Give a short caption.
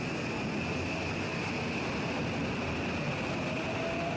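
An electric commuter train pulling out of the platform over a steady rushing noise.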